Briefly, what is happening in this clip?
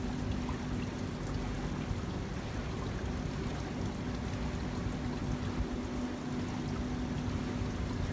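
Water running steadily down a tiled water-feature wall, with a faint steady low hum underneath.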